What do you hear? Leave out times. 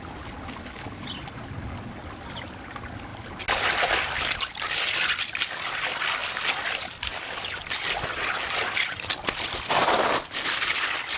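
Stream water trickling steadily.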